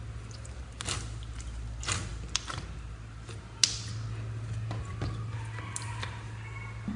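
Fingers pressing and poking clear slime packed with foam beads, giving scattered crackles and sharp pops, the loudest about three and a half seconds in. A faint steady low hum runs underneath.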